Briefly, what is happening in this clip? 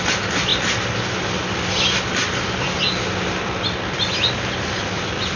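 Paper towel being rubbed over a sanded wooden tabletop wet with soapy water, wiping off the sanding dust: soft rubbing with several runs of quick scratchy strokes.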